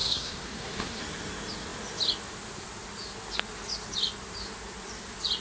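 Swarm of thousands of honeybees buzzing as they fly around and pour into a bait hive box: a steady low hum. Short high chirps recur about every second, and there is a faint click about three seconds in.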